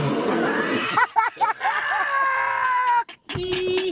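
A man's voice from an inserted meme clip. A hiss-like burst comes first, then a few short vocal sounds, then a long high held 'ooh' that sinks a little in pitch and cuts off abruptly, followed by a short steady lower tone.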